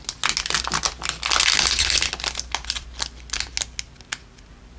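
Foil wrapper of a Pokémon Rebel Clash booster pack crinkling and crackling in the hands, thickest about one and a half seconds in, then thinning out and dying away near the end.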